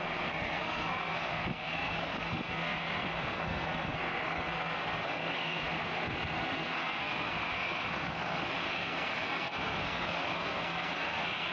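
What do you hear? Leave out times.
Airbus A321 airliner's jet engines running at taxi power: a steady roar and whine.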